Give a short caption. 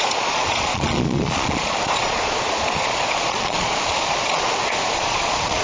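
Xtracycle cargo bicycle with BionX electric assist rolling over a dirt and gravel track, with scattered clicks and rattles.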